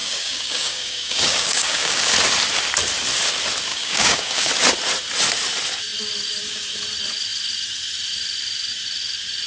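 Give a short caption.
A steady, high insect hiss.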